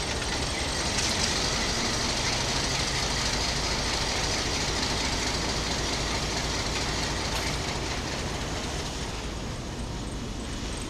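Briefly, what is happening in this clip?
Hitachi-built 2,000 hp diesel locomotive heard from inside its cab: a loud, steady engine drone over the rumble of the train running on the track.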